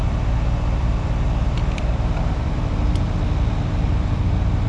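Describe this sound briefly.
Carrier heat pump outdoor unit running steadily, its compressor and condenser fan humming after a capacitor replacement.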